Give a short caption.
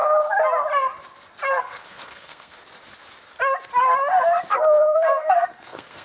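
A pack of beagles baying on the track of a snowshoe hare.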